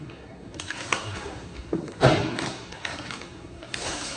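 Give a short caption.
Small taps and knocks with plastic rustling as a toddler handles a snack bag and moves around small plastic chairs.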